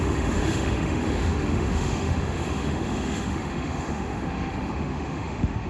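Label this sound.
freight train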